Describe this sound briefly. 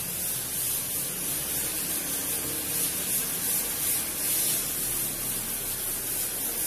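Blackboard duster rubbing across a chalkboard in repeated wiping strokes, erasing chalk writing.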